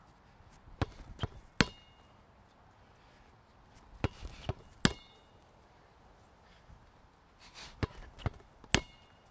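A basketball bouncing hard on a modular sport-tile court in three quick sets of about three dribbles each. The last bounce of each set is the loudest and rings briefly.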